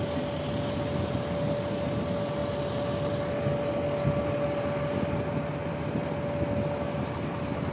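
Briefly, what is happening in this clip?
An engine running steadily, a continuous even noise with one constant mid-pitched whine held throughout.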